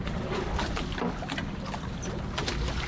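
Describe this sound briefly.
Fishing boat's engine running steadily as a low rumble, with irregular sharp clicks and knocks over it.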